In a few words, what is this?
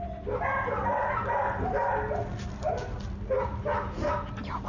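dog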